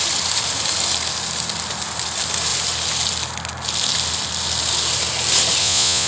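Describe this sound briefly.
Dry leaf litter crackling and rustling under the tyres of a Traxxas TRX-4 Bronco RC crawler as it drives through, with a faint low hum of its motor and gears underneath.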